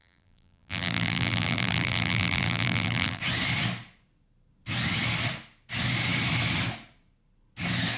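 WowWee CHIP robot dog's wheel drive motors whirring with a steady whine as it rolls fast across a hardwood floor. One long run of about three seconds, then three shorter dashes that start and stop abruptly.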